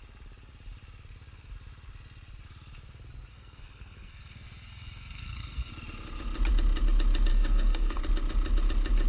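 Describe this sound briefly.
Dirt-bike engines.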